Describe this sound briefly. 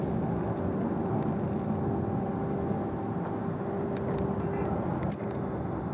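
Outdoor rumble of city traffic with wind buffeting the microphone.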